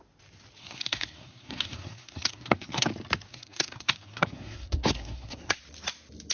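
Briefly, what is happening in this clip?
Dry dead branches and twigs being snapped and broken off by hand for firewood.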